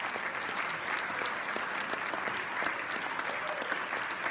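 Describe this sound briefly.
Audience applauding steadily: dense clapping at an even level.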